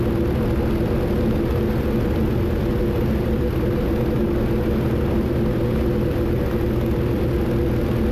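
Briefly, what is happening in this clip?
Yak-52TW's nine-cylinder M-14P radial engine and propeller running steadily in cruise flight, an even drone with no change in pitch.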